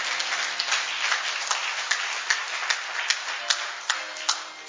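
Church congregation applauding in praise, a dense patter of hand claps with single sharp claps standing out, dying away near the end. A faint steady low tone runs beneath it.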